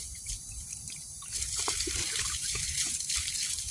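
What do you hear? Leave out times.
Water pouring out of a steel retort's threaded pipe fitting and splashing onto grass as the reactor is flushed clean of residue.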